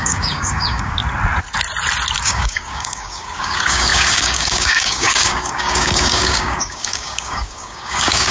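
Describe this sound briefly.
Bare hands digging and scooping in wet mud, with irregular soft squelches and slaps, as an eel burrow is dug out.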